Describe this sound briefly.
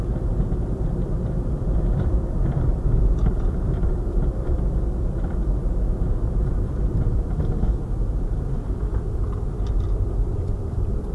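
Car driving, heard from inside the cabin.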